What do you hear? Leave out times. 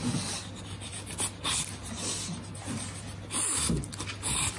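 English bulldog panting and licking the last taste of sweet potato off a person's hand, with scattered short licking sounds.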